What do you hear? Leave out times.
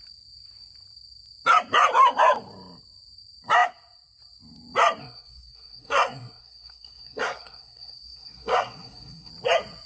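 Small dog barking repeatedly.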